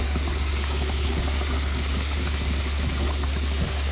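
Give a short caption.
Concrete pump truck running steadily with a constant low hum while concrete flows out of its hose into a foundation wall form, heard as a steady hiss.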